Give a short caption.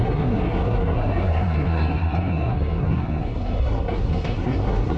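A passenger train passing close by on the next track, its coaches rattling and rushing past with wheel clatter.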